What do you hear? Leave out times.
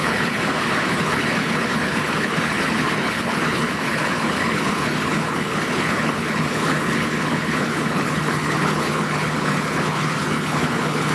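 Cabin noise of a single-engine high-wing light aircraft in cruise flight: the piston engine and propeller make a loud, steady drone with a constant low hum, unchanged throughout.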